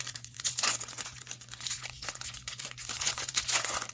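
Foil wrapper of a freshly torn-open Pokémon trading card booster pack crinkling irregularly as it is handled and the cards are slid out.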